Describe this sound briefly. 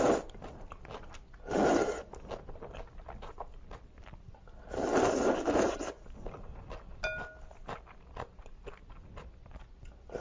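Slurping agar-agar noodles out of cold soybean soup: four loud slurps.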